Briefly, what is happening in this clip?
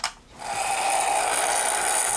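A few light handling clicks.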